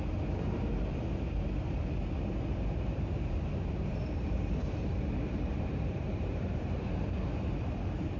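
Steady low rumble of airport apron noise from aircraft and ground vehicles, with a faint steady hum and no distinct events.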